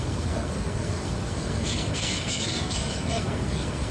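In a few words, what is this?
bird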